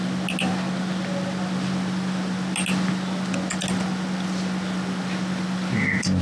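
A few faint computer keyboard keystrokes, three quick double clicks spread over about three and a half seconds, over a low steady hum.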